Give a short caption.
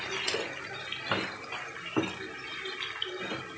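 Chicken pieces, potato chunks and button mushrooms sizzling in a non-stick frying pan. A wooden spatula knocks and scrapes against the pan several times as they are turned.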